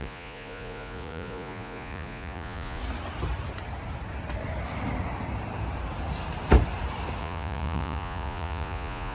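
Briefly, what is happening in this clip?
Steady road-traffic noise.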